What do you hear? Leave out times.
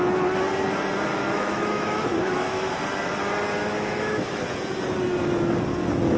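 Race car engine heard from inside the cockpit under load.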